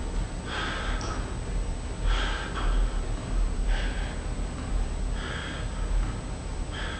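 A man breathing heavily in distress, five sharp gasping breaths about one and a half seconds apart, over a steady low hum.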